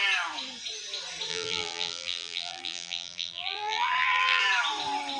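Two cats yowling at each other in a fight standoff: a drawn-out howl that fades about half a second in, lower quieter moaning, then a second, longer yowl that rises and falls in pitch about three and a half seconds in.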